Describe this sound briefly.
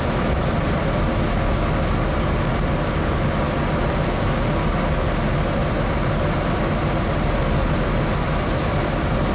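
Steady running noise of a dredge ship under way: a low engine drone mixed with the rush of the churning propeller wake, unbroken throughout.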